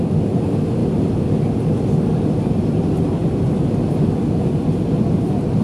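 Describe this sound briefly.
Cabin noise inside an Airbus A320 descending on approach: a steady low roar of the engines and rushing air, with a steady hum underneath.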